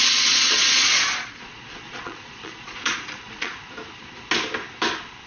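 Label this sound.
screwdriver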